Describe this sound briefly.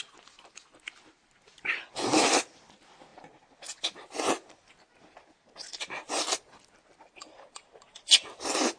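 Noodles being slurped and eaten.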